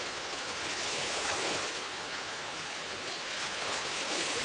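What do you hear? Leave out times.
Ocean surf: small waves breaking and washing up on a sandy shore.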